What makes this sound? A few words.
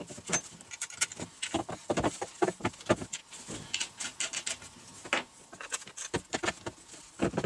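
sander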